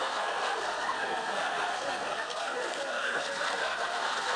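Studio audience laughing continuously.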